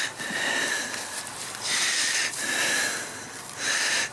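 Breathing: three short breathy puffs, about two seconds apart.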